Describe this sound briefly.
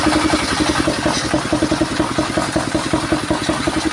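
Belt-driven circular saw bench running steadily on its stationary engine, a continuous rapid pulsing drone, while the blade rips mahogany planks into boards.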